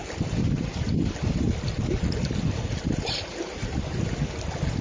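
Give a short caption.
Shallow rocky river running over and around boulders: an uneven low rush of water.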